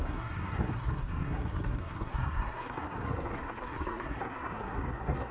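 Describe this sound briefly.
Electric scooter riding a loose gravel trail on knobby off-road tyres: a short pass-by crunch of tyres on gravel first.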